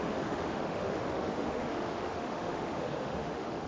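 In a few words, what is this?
ocean surf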